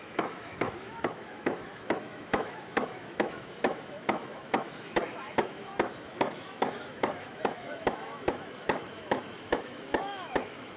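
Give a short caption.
Short hand adze chopping into the hollow of a wooden bowl blank.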